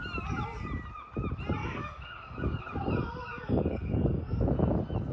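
A yellow sausage-shaped toy balloon flying free as its air rushes out through the neck, giving a high, wavering squeal that stops about three seconds in. Low rumbling knocks run underneath.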